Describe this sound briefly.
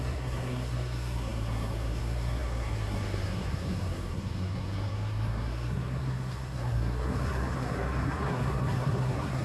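Heavy diesel engine of construction machinery running steadily, its note dipping and rising now and then.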